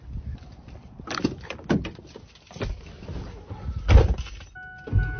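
A few knocks and rattles as a large dog climbs into a truck's cab and keys are handled. Near the end a steady dashboard chime starts, and then the truck's diesel engine starts up with a low rumble.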